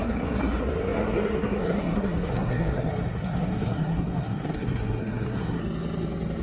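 Police helicopter flying past low overhead: steady rotor beat under a turbine whine that falls in pitch as it passes.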